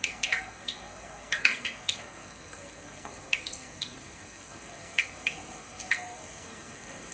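Drops of chickpea-flour boondi batter falling from a perforated ladle into hot oil in a steel karahi, frying with a steady sizzle and irregular sharp pops and crackles, thickest in the first two seconds.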